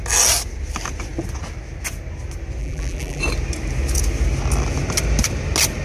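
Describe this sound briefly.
Steel brick trowel scraping through mortar and knocking as blue engineering bricks are bedded and the squeezed-out mortar is cut off: irregular short scrapes and taps, with a few longer scrapes, over a low steady rumble.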